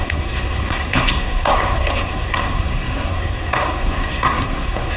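Pop tennis rally: solid paddles hitting the ball, with the ball bouncing on the hard court. It comes as a string of sharp pops at uneven spacing, the loudest about one and a half seconds in, over a low steady outdoor rumble.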